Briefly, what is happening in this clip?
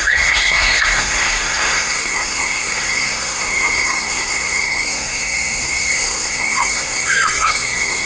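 A group of bonobos (pygmy chimpanzees) calling.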